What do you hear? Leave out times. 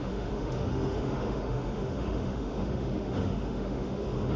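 The Gateway Arch tram capsule climbing inside the arch leg, heard from inside the car: a steady low rumble of the car running on its track, with a few faint clicks.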